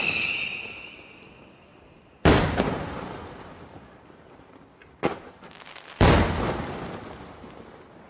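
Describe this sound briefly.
Aerial firework shells bursting.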